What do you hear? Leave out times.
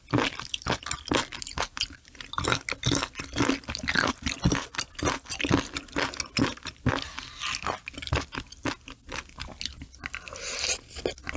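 Close-miked wet, crunchy chewing of raw sea cucumber and its roe, a quick run of sharp clicks and crunches.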